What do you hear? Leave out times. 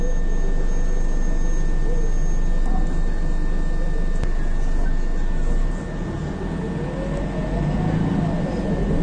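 Interior noise of an Isuzu Novociti Life city bus driving: engine and drivetrain running.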